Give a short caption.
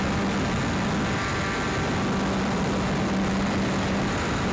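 Hangar 9 Alpha 60 RC trainer airplane's engine and propeller running steadily in flight, a constant tone under heavy wind noise on the plane-mounted camera.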